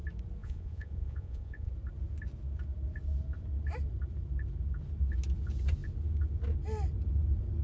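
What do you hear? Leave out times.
Car road and engine rumble heard inside a moving taxi's cabin, growing steadily louder.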